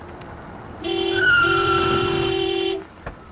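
Car horn honking in the middle of a near-collision: a short blast, then a long one of about a second and a half, with a falling squeal over the first part.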